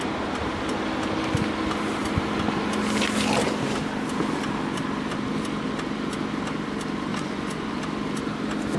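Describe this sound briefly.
Steady low hum of the 2013 FAW V5 car running, heard from inside the cabin.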